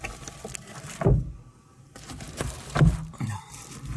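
Reflective bubble-foil windshield sunshade being pulled down from the windshield: light rustling and small clicks of the foil, with two dull thumps, about a second in and about three seconds in.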